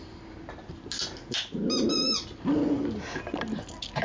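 A poodle gives two short barks a little over a second in, then a rubber chicken squeak toy lets out a brief, wavering squawk.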